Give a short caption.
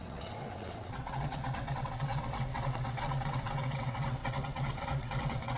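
Chrysler 426 Hemi V8 in a Plymouth Hemicuda idling steadily.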